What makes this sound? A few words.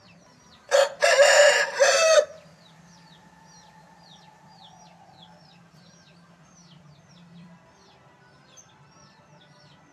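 rooster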